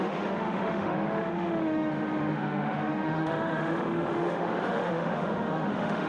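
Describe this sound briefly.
Engines of a pack of banger racing cars running hard together, many engine notes overlapping and rising and falling as the cars accelerate and ease off.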